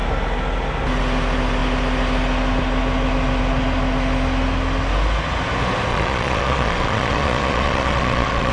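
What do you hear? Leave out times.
Caterpillar 988H wheel loader's CAT C18 turbo diesel engine running while the boom raises the bucket.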